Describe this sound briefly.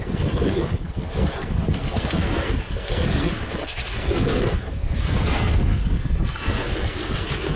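Wind buffeting the microphone, with shallow lake water lapping and splashing as hands swish through it at the shoreline.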